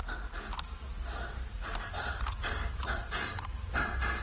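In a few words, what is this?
breathing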